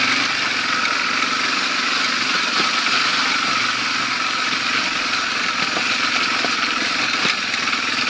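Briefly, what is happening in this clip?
Yamaha TW200's single-cylinder four-stroke engine running steadily as the motorcycle rides along.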